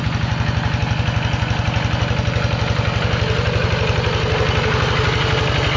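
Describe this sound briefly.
Kubota two-wheel hand tractor's single-cylinder diesel engine running steadily with an even, rapid chug while it pulls a plough through wet paddy mud.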